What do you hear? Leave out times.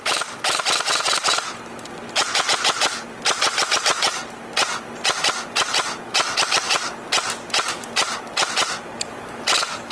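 G&G TR16 MBR 308WH electric airsoft rifle (AEG) firing strings of rapid sharp shots, some in quick bursts.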